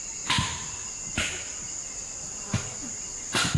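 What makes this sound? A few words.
insects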